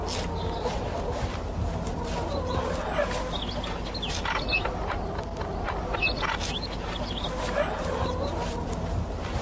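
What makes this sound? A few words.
garden gate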